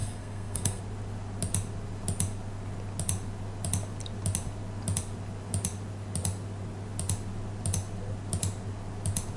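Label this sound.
computer mouse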